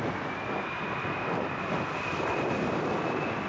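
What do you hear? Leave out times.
F/A-18F Super Hornet's twin General Electric F414 turbofans running at taxi power.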